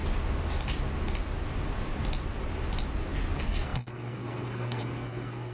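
A handful of scattered single clicks from working a computer mouse and keyboard, over a low steady room hum that changes suddenly about three and a half seconds in.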